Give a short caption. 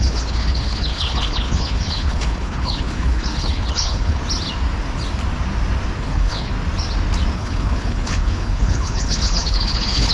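A songbird singing.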